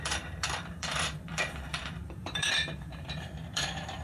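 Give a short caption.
Metal weight plates and chrome dumbbell handles clinking and clanking as they are handled: a string of short metallic knocks, some ringing briefly.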